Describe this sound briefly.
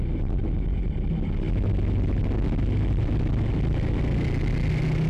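Motorcycle engine running steadily under way, its pitch shifting up and down several times as the revs change.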